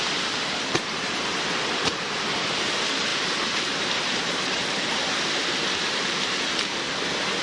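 Steady rush of a flowing mountain stream, with two short knocks about a half and one and a half seconds in.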